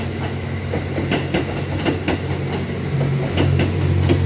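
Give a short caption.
Diesel train running past, its wheels clicking over the rail joints over a steady low engine drone that swells and eases as the cars go by.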